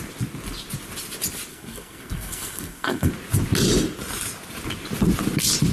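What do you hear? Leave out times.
Aikido partners throwing and falling on training mats: irregular thuds of bodies landing and feet stepping, with the rustle of their uniforms.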